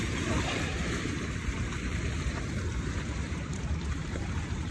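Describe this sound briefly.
Steady wind rumbling on the phone's microphone, with sea water lapping and washing against shoreline rocks.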